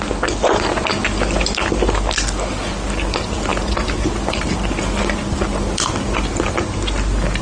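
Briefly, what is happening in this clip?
Close-miked mouth sounds of eating ice cream cake from a spoon: scattered soft clicks and smacks, with a faint low hum underneath.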